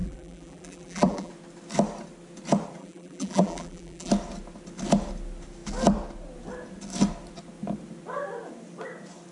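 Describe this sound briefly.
Chef's knife chopping green bell pepper on a wooden cutting board.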